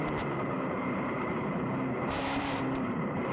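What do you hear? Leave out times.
Vintage dirt-track race car's engine heard from inside the cockpit at racing speed.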